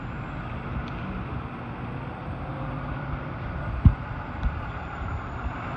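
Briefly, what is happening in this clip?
Fire engine's diesel engine running at low speed as the truck manoeuvres and backs up, with a few brief sharp pops standing out over the steady rumble.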